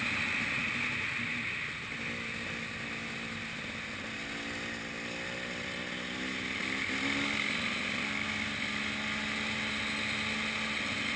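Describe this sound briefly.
Enduro motorcycle engine running under way, heard up close from the bike. The note dips and climbs again a few times as the throttle is eased and reopened.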